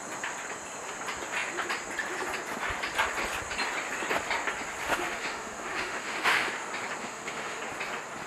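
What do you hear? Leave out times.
Footsteps clattering on the metal-grating deck of a suspension footbridge, a string of irregular clicks and knocks, with a steady high-pitched hum behind them.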